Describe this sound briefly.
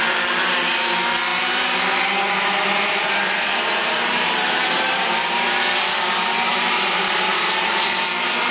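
Several Ford Focus midget race cars' four-cylinder engines running hard on track, a continuous loud blend of engines at high revs. Their pitches keep rising and falling as the cars accelerate, lift and pass.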